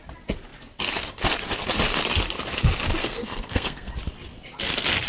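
Parcel packaging crinkling and rustling as it is handled and opened, starting about a second in with dense crackles.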